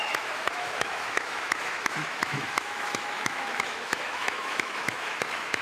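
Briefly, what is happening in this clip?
Audience applause.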